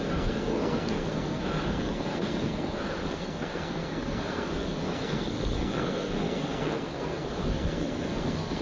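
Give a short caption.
Fat bike being ridden along a forest trail: continuous rolling noise from the wide tyres, with wind buffeting the microphone and frequent low thumps from bumps in the trail.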